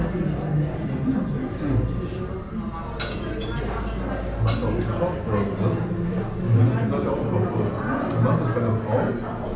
cologne, mainzer str, mainzer hof
inside the mainzer hof restaurant on an early evening
soundmap nrw: social ambiences/ listen to the people in & outdoor topographic field recordings